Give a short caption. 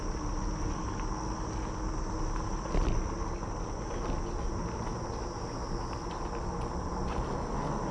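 A RadRover 5 fat-tire electric bike being ridden: a low whine from the hub motor climbs slowly in pitch over a rumble of tyres and wind.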